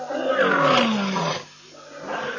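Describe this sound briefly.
Lion roaring.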